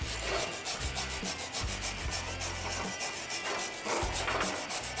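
Steel wire brush scrubbed rapidly back and forth over freshly laid weld beads on a steel plate, scouring off the slag, with a louder stroke about four seconds in.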